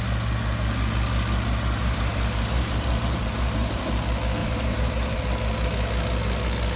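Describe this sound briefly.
Mahindra Arjun 555 DI tractor's four-cylinder diesel engine running steadily under load, driving a straw reaper (tuddi machine) that is chopping wheat stubble into straw.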